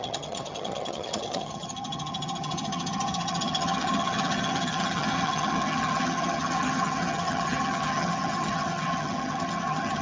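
Large-scale (G scale) model freight cars rolling along the track, a steady rumble with a humming tone that grows louder about one and a half seconds in as the train passes close.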